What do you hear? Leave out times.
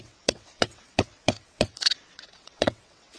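Metal tool digging into gravelly soil, making sharp clicks and scrapes as it strikes grit and small stones. The clicks come irregularly, often two or three close together.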